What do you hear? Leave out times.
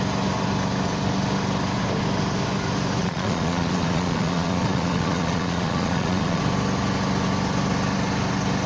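Diesel engine of a boom truck running steadily, with a constant hum.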